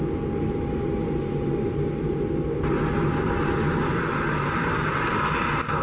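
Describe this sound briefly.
De Havilland Canada DHC-6 Twin Otter's twin Pratt & Whitney PT6A turboprop engines running as the aircraft taxis, a steady engine drone. It grows louder.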